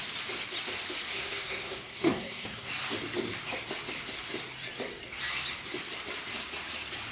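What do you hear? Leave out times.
Servo motors of the Pavlov Mini, a small 3D-printed quadruped robot with belt-driven legs, buzzing and chattering steadily as it walks, with its feet tapping irregularly on a wooden parquet floor.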